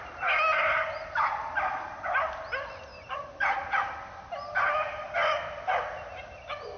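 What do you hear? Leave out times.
A pack of young beagles baying on a rabbit's trail: many dogs giving tongue at once in a constant chorus of short, overlapping yelps and bawls that swells and fades.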